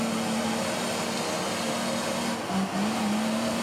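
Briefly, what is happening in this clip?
Nissan Patrol 4x4's engine under load as it drives through a mud pit.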